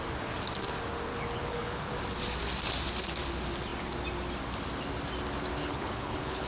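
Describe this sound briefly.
Honey bee swarm humming, with the buzz of single bees drifting up and down in pitch as they fly about the cluster. Short bird chirps break in a few times.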